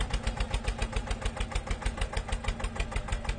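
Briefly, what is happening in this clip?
A tractor-style engine chugging at an even, fast putt-putt beat that never changes speed.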